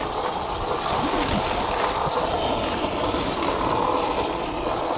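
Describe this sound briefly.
Riding noise from a Sur-Ron electric dirt bike: a steady rush of wind and tyre noise that swells and eases slightly.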